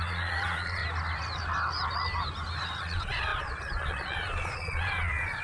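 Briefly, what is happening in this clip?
A large flock of wild geese calling, with many overlapping honks in a continuous chorus.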